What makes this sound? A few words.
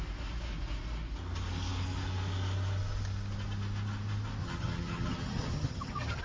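car engine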